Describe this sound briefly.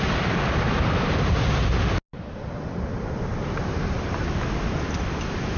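Wind buffeting the microphone over the steady wash of ocean surf.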